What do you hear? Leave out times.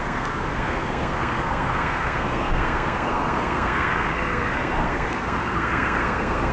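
Jet engines of a Boeing 747, the Shuttle Carrier Aircraft, running at low power as it taxis, heard from a distance as a steady rushing noise with a faint high whine.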